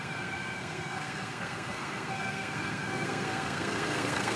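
CC206 diesel-electric locomotive approaching with its train, a steady low rumble that grows slowly louder as it nears.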